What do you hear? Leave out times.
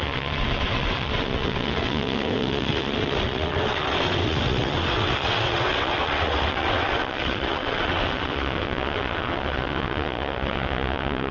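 Four-engine Airbus A380 jetliner at takeoff thrust, running loud and steady as it rolls down a wet runway and lifts off.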